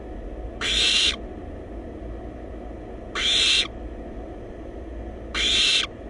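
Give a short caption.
Barn owl nestlings giving their hissing begging call, the "snore".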